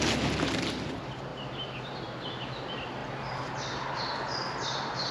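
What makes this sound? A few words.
bird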